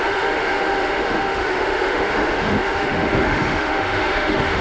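Wind buffeting the microphone of a camera on a moving bicycle, a steady rushing noise with uneven low rumble, mixed with the bike's tyres running on asphalt.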